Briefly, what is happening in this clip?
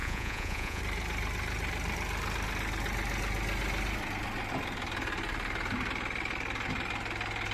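Diesel engines of a JCB backhoe loader and a tractor running steadily with a deep, even hum.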